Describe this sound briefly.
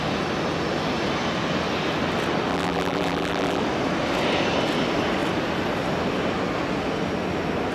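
Airbus A350's Rolls-Royce Trent XWB jet engines on landing.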